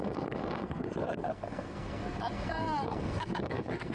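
Wind rushing in through the open windows of a moving Renault 19 and buffeting the microphone, over the car's running noise, with brief voices and laughter.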